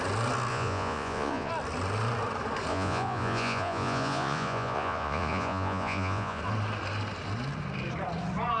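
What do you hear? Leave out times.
Banger-racing car engines running and revving, the pitch rising and falling again and again over a dense, rough mechanical noise.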